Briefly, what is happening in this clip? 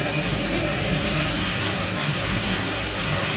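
Hoover front-loading washing machine running steadily, its drum motor humming as the drum turns wet laundry at low speed without getting up to spin speed: the load is unbalanced, which holds the final spin back.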